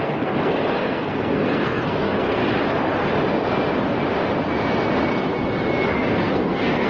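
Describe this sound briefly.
Boeing 747 freighter's four turbofan engines at takeoff power during the climb-out.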